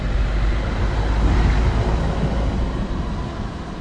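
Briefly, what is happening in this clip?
Steady low outdoor rumble.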